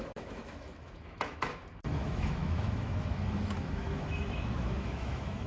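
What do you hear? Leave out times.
Metal deep-fryer basket knocking and rattling as chips are shaken out of it, in a few short clatters.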